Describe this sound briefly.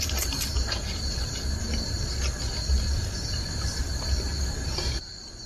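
Steady high-pitched trilling of night insects, with scattered crinkles of paper wrapping and soft chewing as food is eaten by hand.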